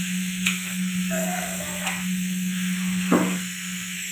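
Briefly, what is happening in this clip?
Onions, tomatoes and garlic sizzling in a shallow metal tawa over a gas burner, with a metal spatula scraping and tapping the pan now and then as the pieces are stirred and turned. A steady low hum runs underneath.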